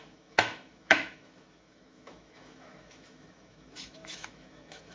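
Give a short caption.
A metal spoon scraping filling onto dough.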